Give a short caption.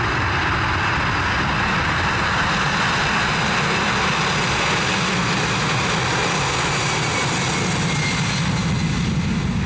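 Boeing 747-400 freighter's four jet engines at takeoff power during the takeoff roll, a steady loud rush that swells as the aircraft comes closer.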